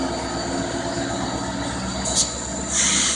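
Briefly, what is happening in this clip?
CSX freight train of tank cars and covered hoppers rolling slowly past, a steady low rumble of wheels on rail with drawn-out wheel squeal.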